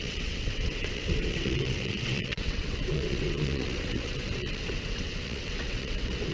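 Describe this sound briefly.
Steady hiss of water spray from a pole-and-line tuna boat's sprinklers falling on the sea like rain, over a low rumble of wind on the microphone.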